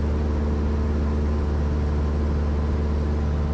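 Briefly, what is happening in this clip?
Cessna 172's piston engine and propeller running steadily in cruise flight, heard from inside the cabin as a constant low drone.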